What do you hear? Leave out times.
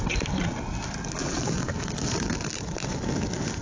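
Crackling and rustling of a swarming mass of wood ants on their mound.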